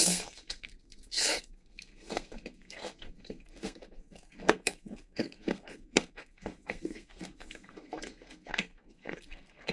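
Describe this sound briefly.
Close-miked crunching and chewing of crispy fried chicken: dense, irregular sharp crunches as the batter is bitten and chewed.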